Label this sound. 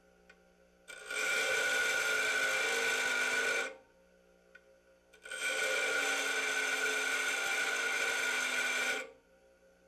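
bench grinder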